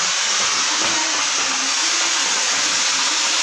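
Firework rocket strapped to a toy car, burning with a steady loud hiss as it sprays sparks.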